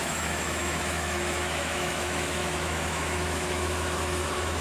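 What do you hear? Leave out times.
Diesel truck engine labouring steadily under load as a dump truck tows a stalled, overloaded truck up a climb.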